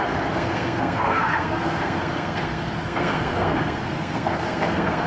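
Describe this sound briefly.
Diesel engine of a tracked rotary piling rig running steadily under load, with a few short metallic clanks from the drill stem and casing.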